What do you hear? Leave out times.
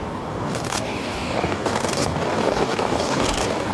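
Hook knife scooping shavings out of the bowl of a green-wood spoon.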